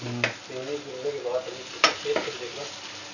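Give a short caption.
A spatula stirs and scrapes minced kebab mixture frying in a pan on a gas stove, with a steady sizzle and a few sharp knocks of the utensil against the pan.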